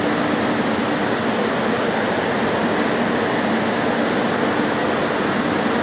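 Industrial corn dryer running: a steady loud rush of air from its fans with a constant low hum in two tones.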